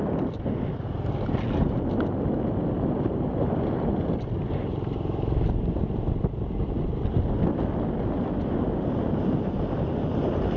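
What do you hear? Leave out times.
Steady wind rush buffeting the microphone on a moving motorcycle, with the bike's running and road noise mixed in.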